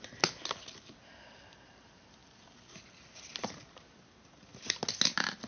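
Handling noise as a handheld camera is moved around: a sharp click about half a second in, then a few faint scrapes, and a cluster of clicks and rubbing near the end.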